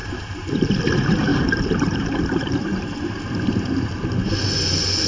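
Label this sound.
scuba regulator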